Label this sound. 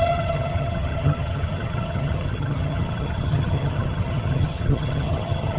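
train horn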